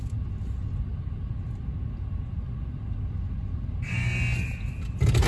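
RYKO UltraSonic 2001 overhead car wash heard from inside the car: a steady low rumble, then a spray hiss comes on suddenly about four seconds in, followed by a short loud blast near the end.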